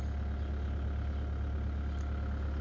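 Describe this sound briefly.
2006 Bobcat 331G mini excavator's diesel engine running steadily at idle, heard close up.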